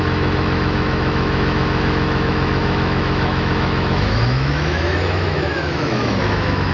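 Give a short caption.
Diesel engine of a self-propelled modular transporter's power pack running steadily.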